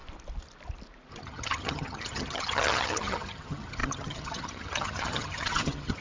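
Shallow seawater splashing and sloshing as someone wades across a reef flat, with a stronger splash about two and a half seconds in.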